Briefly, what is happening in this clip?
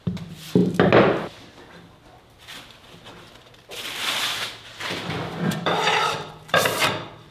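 Wood being worked by hand on a workbench.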